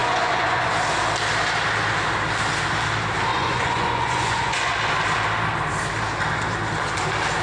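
Ice hockey rink sound during play: a steady low hum under a continuous wash of noise from skating on the ice, with a few faint sharp clicks.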